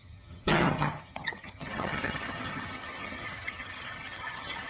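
A loud thunk about a second in, then water starts running steadily from a tap, as into a bath.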